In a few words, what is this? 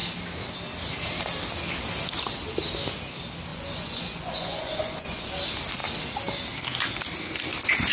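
birds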